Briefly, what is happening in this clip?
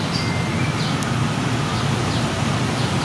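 Outdoor background noise: a steady low rumble, with a few faint short high chirps scattered through it.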